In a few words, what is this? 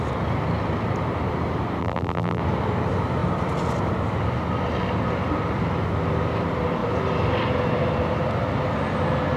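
traffic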